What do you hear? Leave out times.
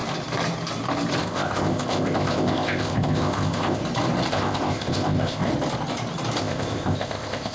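Indesit front-loading washing machine spinning with a heavy, unbalanced load, a brick among the clothes, which bangs and clatters against the drum in a continuous irregular racket while the cabinet rattles.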